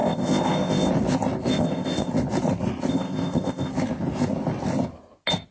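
Granite pestle grinding white rice around the inside of a new black granite Cole and Mason mortar: a steady, gritty scraping and crunching of rice grains against stone, which stops about four and a half seconds in. The rice is being worked to a flour-like powder to season and seal the new stone.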